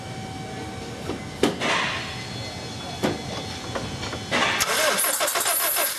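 2001 Honda Civic 1.7-litre four-cylinder engine cranking, then catching about four seconds in and running louder but bogging, as if starving for fuel. The rough start is the sign of an incorrectly installed timing belt that has put the valve timing out.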